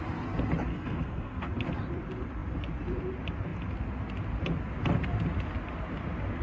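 Sixth-generation teak-bodied Hong Kong double-deck tram running on its rails, heard from on board: a steady rumble of wheels and motor with irregular sharp clicks as the wheels cross rail joints, and cars passing alongside.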